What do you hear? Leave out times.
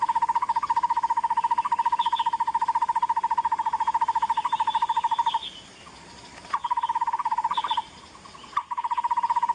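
Takur bukit barbet calling.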